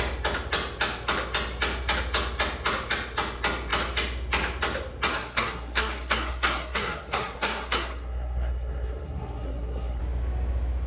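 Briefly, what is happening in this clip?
Hand hammer striking steel at a semi truck's rear shock absorber mount.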